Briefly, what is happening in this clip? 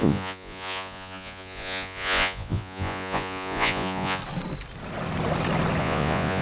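Footsteps and rustling through dry leaves as a deer is dragged on a rope.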